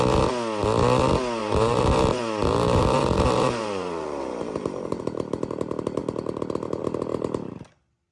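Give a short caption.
McCulloch Pro Mac 570 two-stroke chainsaw being pull-started: three short bursts on the starter cord.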